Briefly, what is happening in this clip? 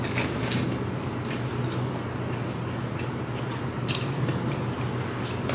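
Eating sounds: a metal spoon and fork clicking and scraping in a plastic food container, with chewing, over a steady low hum.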